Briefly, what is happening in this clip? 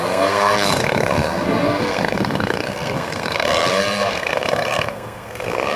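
Radio-controlled aerobatic model airplane's engine and propeller running in flight, its pitch rising and falling over and over as the plane manoeuvres and passes by.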